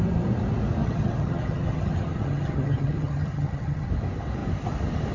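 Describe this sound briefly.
NJ Transit bilevel passenger coaches rolling past close by, a steady rumble of wheels on rail with a few sharp knocks from the wheels.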